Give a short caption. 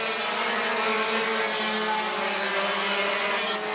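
A pack of two-stroke dual-engine racing karts running at race speed, their many high engine whines overlapping, with pitches rising and falling as karts pass.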